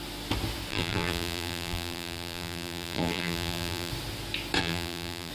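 Steel spoon stirring gulab jamun balls in hot frying oil, knocking and scraping against the frying pan in a few short strokes, the loudest near the end, over a quiet steady sizzle of the oil.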